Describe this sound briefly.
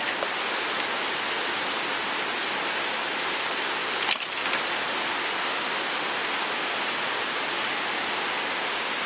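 A steady, even hiss with little low end.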